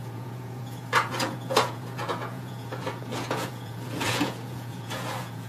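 Scattered rustles and light knocks from hands moving a plush toy across a fabric quilt and handling the recording phone, over a steady low hum.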